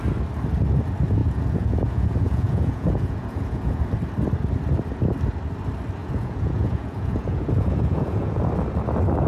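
Wind buffeting the microphone of a bicycle-mounted camera while riding, a low rumble that rises and falls in gusts. A brief hiss comes near the start.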